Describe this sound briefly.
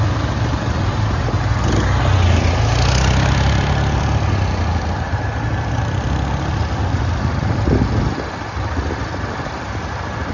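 Quad-bike (ATV) engines running as the machines ride over rough desert ground, a steady mechanical drone with a low rumble.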